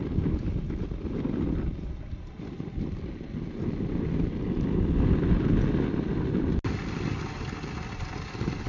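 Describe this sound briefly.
Wind buffeting the microphone, a low rumbling noise that swells and fades in gusts.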